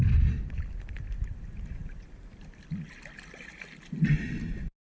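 Sea water sloshing, splashing and dripping around a diver's head-mounted camera at the surface, with heavy buffeting thumps at the start and a louder splash near the end. The sound cuts off suddenly shortly before the end.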